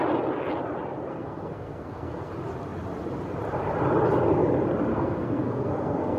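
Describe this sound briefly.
Military jet roaring through a low-level display pass and steep climb.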